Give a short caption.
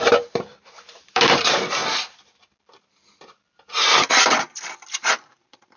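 A thin sheet of board being handled on a wooden worktop: a run of light knocks and taps.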